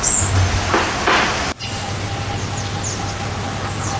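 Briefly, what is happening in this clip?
Outdoor ambience with small birds chirping now and then in high, short notes.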